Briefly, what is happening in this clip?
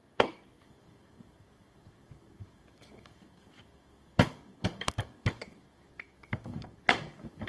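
Wooden rolling pin rolling a clay slab between wooden guide boards, with sharp wooden knocks as the pin hits the boards: the sign that the slab is down to the boards' even thickness.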